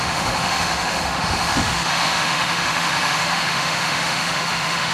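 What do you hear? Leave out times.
Diesel engines of a 'Red Hen' railcar idling steadily at a standstill.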